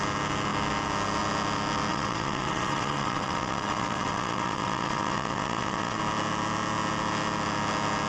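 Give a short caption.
Powered paraglider trike's engine and propeller running steadily at high throttle.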